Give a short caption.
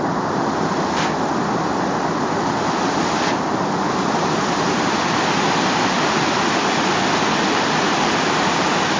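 River water rushing over rocks in rapids and down a waterfall: a steady, loud rush whose hiss brightens and dulls abruptly a few times.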